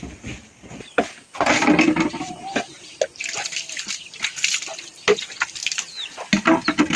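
Water poured from a plastic mug splashing and trickling onto plastic plates, with irregular knocks and clatter as the plates and mug are handled.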